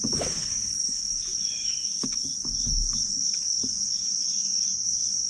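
Steady, high-pitched drone of an insect chorus. A short falling bird chirp sounds about one and a half seconds in, and there are a few soft knocks.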